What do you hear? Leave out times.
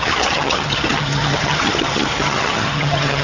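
Small waves washing onto a sandy shore, with scattered sharp clicks and knocks throughout.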